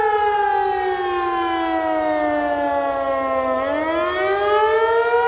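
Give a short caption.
Landert MSL-6 electromechanical civil-defence siren sounding Austria's "Alarm" signal, an up-and-down howl that warns of danger and calls people to seek shelter.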